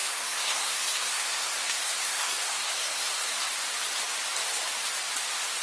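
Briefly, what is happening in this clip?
Steady rain: an even hiss with many separate drops ticking through it.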